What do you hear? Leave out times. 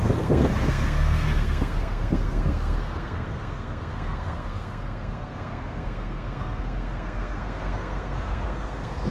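Road traffic going by, with wind buffeting the microphone in low rumbles and thumps.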